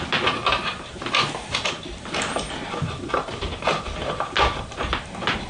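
Scattered light clicks and rustles of hands handling the 3D printer's wiring and parts, irregular and without any steady hum.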